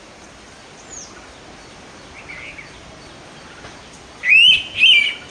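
Indian pitta giving its loud two-note whistled call near the end, the two clear notes following each other quickly. Faint, thin chirps of another bird come earlier.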